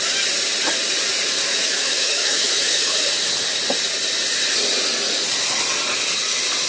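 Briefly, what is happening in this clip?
Large vertical band saw in a sawmill running, a steady high hiss, as timber is fed through the blade.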